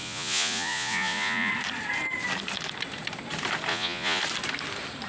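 A rooster crows once, a long held call starting about a second in. Then comes a run of sharp clicks and knocks as a bolo knife works paper on a wooden block.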